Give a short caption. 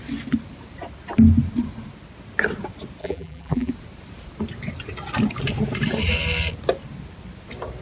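Liquid coolant poured from a bottle into a water-cooling loop's reservoir, splashing and gurgling in two stretches, with light clicks of handling.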